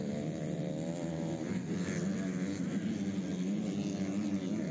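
250 cc motocross bike engines revving as they race on a dirt track. Their pitch rises and falls, with more than one engine overlapping.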